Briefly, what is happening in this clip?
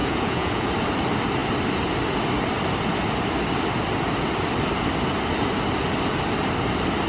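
Waterfall rushing steadily, an even, unchanging noise.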